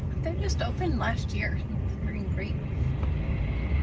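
Steady low rumble inside a car cabin, with a few faint murmured voice sounds over it.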